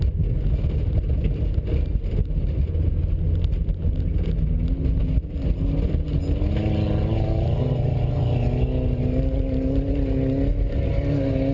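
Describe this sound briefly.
VW Passat 2.0-litre four-cylinder engine heard from inside the cabin, running hard at race speed with rough rumble from the loose dirt surface.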